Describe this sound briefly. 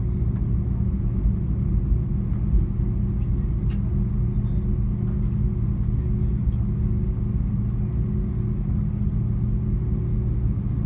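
Cabin noise inside an Airbus A320 rolling along the runway after landing: a steady low rumble from the jet engines and the wheels on the runway.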